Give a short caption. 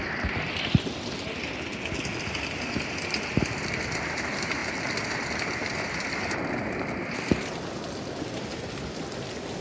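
Heavy rain falling steadily on a deck and yard, a continuous even hiss.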